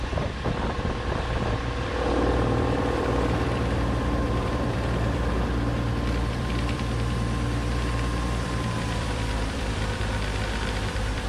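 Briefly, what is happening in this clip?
Motorboat engine running steadily under way, with rushing water and wind on the microphone.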